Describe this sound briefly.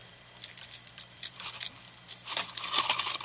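Irregular rustling, scratching and clicking as Chinese water dragons scramble over loose substrate and a plastic dish while hunting dubia roaches.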